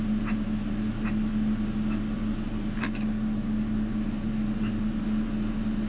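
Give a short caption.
A steady low hum from a running fan or motor, with a few faint light ticks scattered through from small sculpting tools and clay being handled.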